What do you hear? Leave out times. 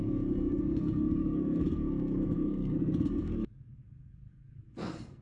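Dirt bike engine running steadily under riding load.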